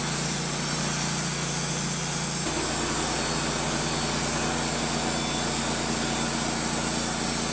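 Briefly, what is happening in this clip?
Gas engine of a Wood-Mizer LT15 portable bandsaw sawmill running steadily, its note changing abruptly several times.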